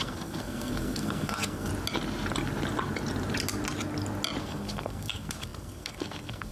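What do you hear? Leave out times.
Close-up chewing and mouth sounds of someone eating instant black bean noodles (Chapagetti), with many small clicks of chopsticks against a wooden tray.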